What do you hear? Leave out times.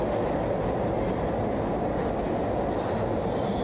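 New York City subway train running through an underground station, a loud steady rumble of steel wheels on rail.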